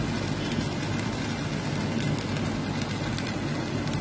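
Poha frying in a steel kadai over a gas flame: a steady sizzle with a few faint ticks.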